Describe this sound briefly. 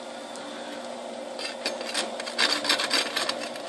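Metal spatula scraping and clicking against a perforated metal pizza pan as it is worked under fried eggs.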